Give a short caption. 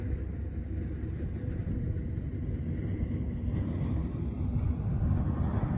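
Strong snowstorm wind buffeting the microphone.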